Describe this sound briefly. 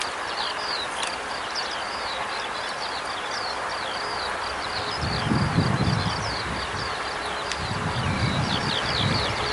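Birds chirping and trilling in many short repeated calls over faint open-air background.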